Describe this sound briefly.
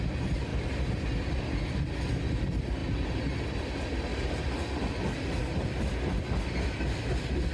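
Empty ethanol tank cars of a freight train rolling past at speed, a steady loud rumble of steel wheels clattering over the rails.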